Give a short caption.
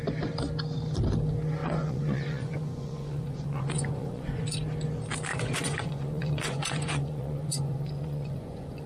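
Clicks, knocks and scrapes of fishing gear and rod being handled in a kayak while a hooked fish is brought aboard.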